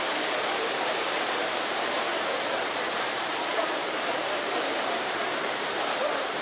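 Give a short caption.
Fountain jets splashing into a basin.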